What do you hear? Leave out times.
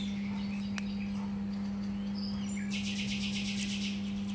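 Small birds chirping and trilling, with many short high calls scattered throughout.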